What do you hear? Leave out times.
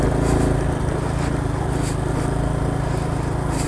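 Honda Pop 110i's small single-cylinder four-stroke engine pulling away.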